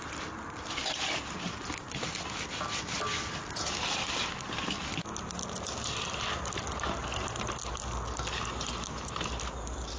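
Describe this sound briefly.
Hands rubbing and turning slices of raw young jackfruit in a stainless steel bowl: an irregular run of soft crackling, crinkling and scraping as the fibrous pieces squeeze against each other and the bowl.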